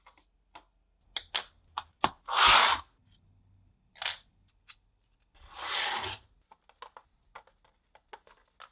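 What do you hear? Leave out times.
Work on a rusted pocket knife at a workbench: scattered clicks, taps and knocks of small metal parts and tools, with a few short scraping or rushing noises.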